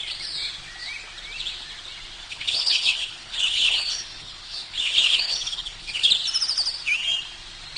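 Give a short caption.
Eurasian coot chicks peeping.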